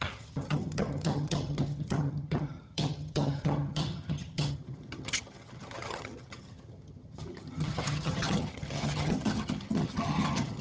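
An old leather suitcase being opened and emptied by hand: a quick run of clicks and knocks from its fittings and the things inside, then rustling as clothes and other contents are pulled out and tossed aside.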